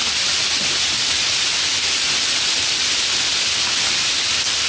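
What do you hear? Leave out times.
Steady rain: an even, unbroken hiss with a few faint ticks scattered through it.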